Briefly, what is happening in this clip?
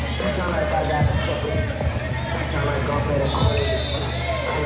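Basketball game in a gym: a basketball bouncing on the hardwood court, sneakers squeaking, and players, coaches and spectators calling out, all echoing in the large hall.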